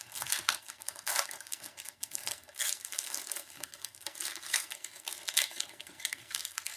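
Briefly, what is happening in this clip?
Shiny foil trading-card pack wrappers crinkling in the hands, in quick irregular crackles, as packs are opened and the cards handled.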